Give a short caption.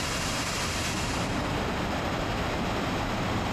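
Waterfall pouring onto rocks: a loud, steady rush of falling water.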